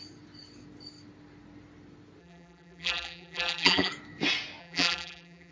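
A metal spoon scraping and clinking against a glass mixing bowl as grated squash is stirred, with faint ticks at first and then a run of about five louder scrapes, one with a sharp clink, around the middle.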